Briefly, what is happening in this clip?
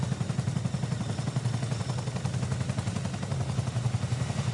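Helicopter rotor blades chopping in a fast, even beat, with a steady hiss above it.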